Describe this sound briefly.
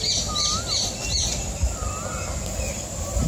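Small birds chirping in quick runs of short high notes.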